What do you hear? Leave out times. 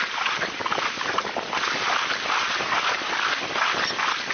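Sea waves washing and splashing over rocks at the shoreline: a steady, crackling rush of surf.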